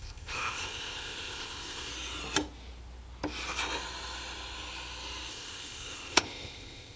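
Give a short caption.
Hand-sanding a steel knife blade to round its spine and choil.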